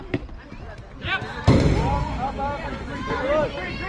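Softball bat striking a pitched ball with a sharp, loud crack a little before the midpoint, followed by spectators shouting and cheering.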